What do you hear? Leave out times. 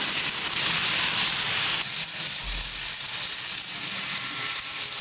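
Minitrix N-scale ICE model train running along the track close by: a steady hissing rattle of small wheels on the rails with a faint electric motor whine.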